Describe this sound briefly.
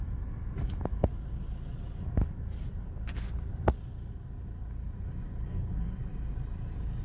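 Steady low rumble of a car's engine and running gear heard from inside the cabin while it creeps along in a traffic queue, with a few single sharp clicks. A quick run of typing-like clicks opens it.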